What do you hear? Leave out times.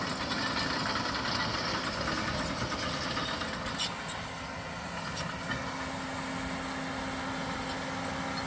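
John Deere 750K crawler dozer's diesel engine running steadily as the machine works over dirt.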